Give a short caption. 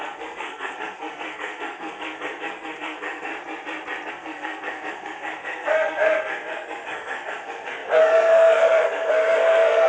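HO-scale MTH Pere Marquette 1225 2-8-4 Berkshire steam locomotive's onboard sound system playing even, rapid steam chuffing.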